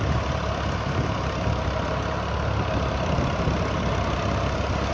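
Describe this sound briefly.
Fiat 480 tractor's three-cylinder diesel engine running steadily under load while pulling a disc plough through dry soil.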